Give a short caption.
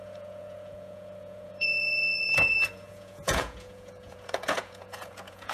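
HTS-225 manual tray sealer humming steadily, its cooling fan running.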